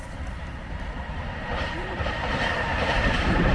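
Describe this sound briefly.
Train passing nearby.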